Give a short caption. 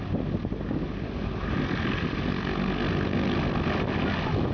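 Two nine-cylinder air-cooled radial engines (Shvetsov ASh-62IR) of a 1949 Lisunov Li-2 running at low power with their propellers turning as the aircraft taxis.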